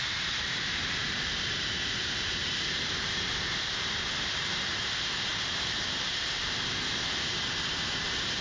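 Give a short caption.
A 3-inch cinewhoop FPV quadcopter's brushless motors and ducted propellers whine steadily over a rushing noise, picked up by the GoPro mounted on the drone.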